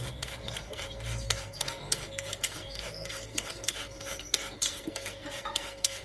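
Raw cassava root being shredded on a plastic papaya shredder: quick repeated rasping scrapes, several strokes a second, as fine shreds are cut from the peeled root.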